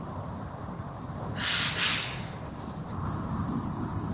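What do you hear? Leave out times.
Woodland ambience: a steady low rush with birds calling and chirping.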